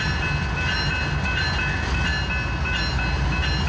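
GE diesel locomotive rumbling as it pulls its freight slowly past, with a steady run of short, bright strikes about two and a half a second, which sound like its bell ringing.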